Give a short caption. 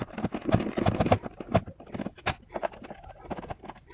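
Hands handling a plastic computer keyboard and tools on a workbench.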